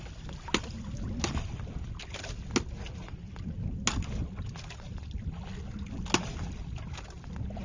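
Wind and water noise around a small fishing boat, with sharp knocks on the boat now and then.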